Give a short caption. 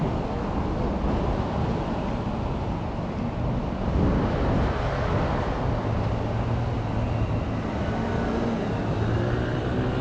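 Road traffic going by, a steady low rumble of vehicles passing.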